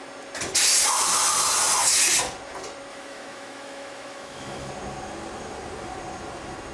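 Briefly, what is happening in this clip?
Mazak CNC lathe humming steadily as its turret is called to tool four and brought in toward the bar.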